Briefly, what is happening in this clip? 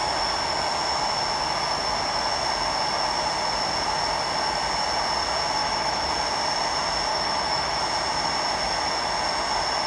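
Hot air rework station blowing steadily: an even hiss of air with a fan whir and a thin high whine, heating the motherboard to desolder a capacitor.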